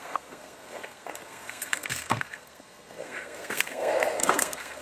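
Crunching and clicking of debris underfoot, with a thud about two seconds in. A hissing breath through a respirator about three and a half seconds in.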